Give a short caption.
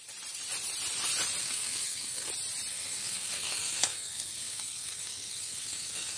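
Leafy branches rustling and snapping lightly as they are handled, over a steady high hiss of rainforest background.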